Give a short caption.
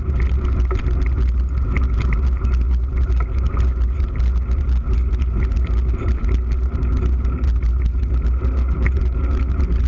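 Mountain bike riding, heard from the bike: a steady low rumble of wind and tyre noise.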